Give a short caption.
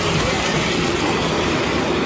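Model train running on a layout: the locomotive's motor and wheels give a steady running noise with a faint hum.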